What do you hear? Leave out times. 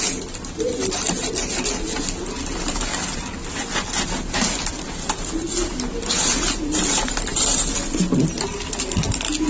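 Rustling, crinkling and crackling of a torn cardboard parcel and loose thermocol packing pieces as hands dig through them, with scattered sharp clicks.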